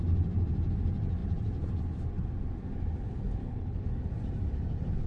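Tata Altroz hatchback driving along a rough, potholed road, heard from inside the cabin: a steady low rumble of tyres, suspension and engine.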